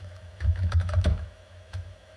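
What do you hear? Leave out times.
Typing on a computer keyboard.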